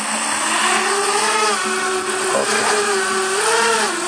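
The four brushless motors of a JJRC P175 175 mm FPV racing quadcopter whine as they spool up for takeoff. The pitch climbs about a second in, then rises and falls several times with the throttle.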